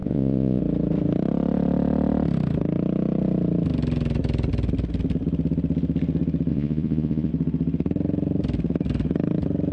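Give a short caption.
Sport quad engine running and revving up and down as it crawls over a rough, rutted trail, with scattered knocks and rattles from the machine over the bumps.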